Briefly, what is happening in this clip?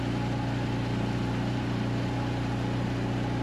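Craftsman 522 two-stage snowblower with its 5 hp Tecumseh Snow King single-cylinder engine running steadily with the belt cover off, on test for a noise that comes when the auger is released. The tone of the running gear shifts several times as the auger is engaged and released.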